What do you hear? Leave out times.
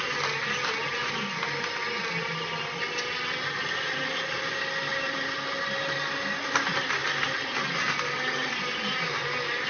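Two slow masticating juicers, a Sharp EJ-CP10B and a Hurom HU-300W, running together as a steady motor hum, with a few sharp cracks as carrot pieces are crushed by the augers.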